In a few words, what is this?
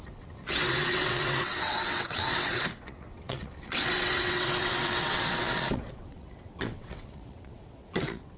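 power tools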